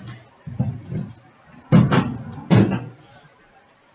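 Handling noises as a shrink-wrapped trading card box is cut open and picked up: some light scraping and rustling, then two sharp knocks about two seconds in, less than a second apart.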